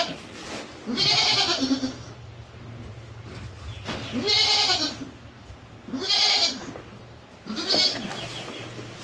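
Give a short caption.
Goats bleating.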